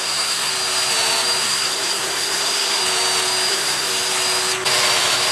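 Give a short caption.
Festool Domino joiner running steadily with a high whine while cutting mortises into the edge of a hardwood panel.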